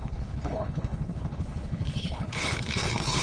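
Small outboard motor running steadily at trolling speed with a low, even putter. Near the end a loud rush of handling noise on the microphone joins it.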